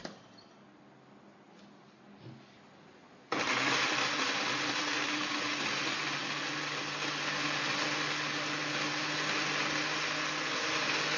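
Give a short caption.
Countertop electric blender chopping sliced ginger. A few knocks as the jar is handled.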